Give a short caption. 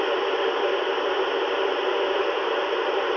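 Steady static hiss from a ham radio receiver left open on the ISS satellite downlink around 437.80 MHz, with no station coming through.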